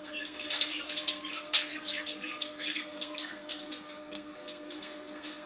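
Alexandrine parakeets scuffling on a wire cage top: irregular clicks and scrapes of claws and beaks on the metal mesh and a plastic bottle cap, with bursts of wing flutter, busiest in the first two seconds.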